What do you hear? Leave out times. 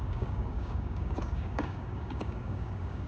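Plastic golf discs clicking and knocking as they are handled and slid into a fabric pouch.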